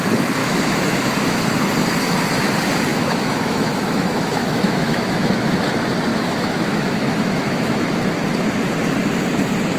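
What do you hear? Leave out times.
Ocean surf breaking and washing up a sandy beach, a steady rushing noise.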